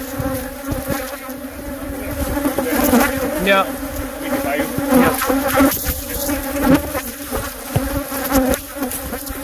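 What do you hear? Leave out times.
Loud, steady buzzing of a defensive colony of Africanized honey bees swarming around their nest in a vehicle tailgate, with scattered knocks and rustles of handling on top.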